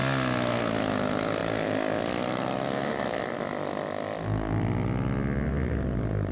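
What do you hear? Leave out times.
Small modified scooter and mini-bike engines revving and accelerating hard, their pitch climbing and falling several times as they race past.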